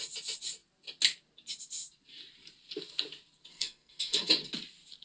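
A cat batting and grabbing at a boot: irregular short scratches, taps and rustles of claws and paws on the boot.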